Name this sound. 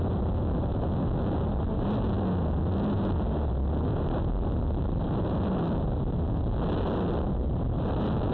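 drone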